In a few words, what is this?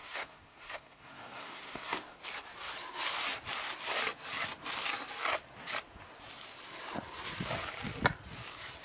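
hand wiping snow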